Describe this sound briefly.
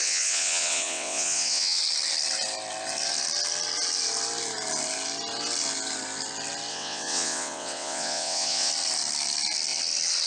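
String trimmer's engine running at high revs, its pitch repeatedly dipping and recovering as the nylon line cuts through grass and weeds, with a steady hiss from the whirling line.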